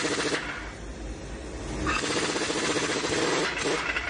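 Tractor's diesel engine running close by: a steady rattling drone that dips briefly about a second in.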